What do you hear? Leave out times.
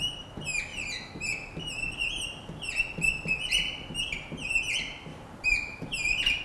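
Marker squeaking on a glass lightboard while an equation is written.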